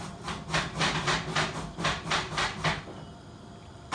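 A cat chewing its food at a bowl: rhythmic clicky chewing, about four a second, over a low steady hum, then one sharper, louder click near the end.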